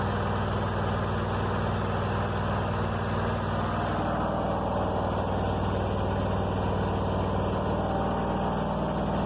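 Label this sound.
lawn mower engine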